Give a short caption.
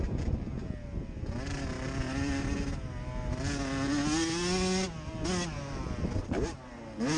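Motocross dirt bike engine revving hard, its pitch climbing and falling again and again as the rider works the throttle and shifts around the track.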